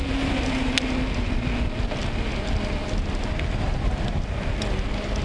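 Wind noise and a heavy low rumble on the microphone of a handlebar-mounted camcorder on a moving bicycle, with a faint low hum that slowly falls in pitch and a single sharp click a little over half a second in.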